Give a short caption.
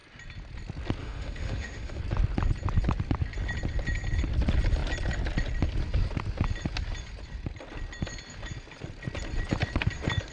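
Mountain bike riding over a rough forest trail.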